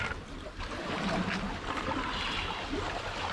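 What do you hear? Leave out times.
Steady wash of water at the shoreline.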